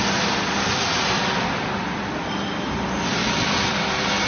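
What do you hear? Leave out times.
Hydraulic box and pan brake (sheet metal folder) running.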